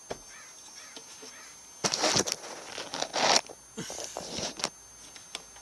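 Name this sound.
grass rustling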